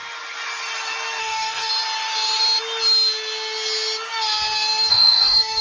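Compact trim router spinning up to speed, then running with a steady whine as it cuts into plywood. It is routing a shallow lip around a recess with a smaller bit. A rougher low rumble joins the whine from about halfway through.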